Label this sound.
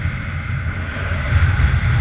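wind noise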